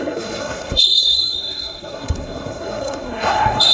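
Referee's whistle blown twice: a short blast with a thud about a second in, restarting the bout with two seconds left, and a longer blast starting just before the end as the clock reaches zero. Voices shout in between.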